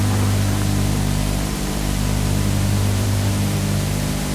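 Steady mains hum with an even tape hiss on a VHS-transferred soundtrack. The last faint steam locomotive exhaust beats die away right at the start.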